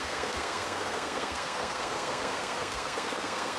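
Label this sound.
rain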